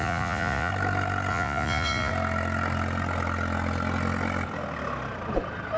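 Eicher tractor's diesel engine running steadily as it hauls a loaded sand trolley; its low engine note drops away about three-quarters of the way through. A brief high squeak about two seconds in.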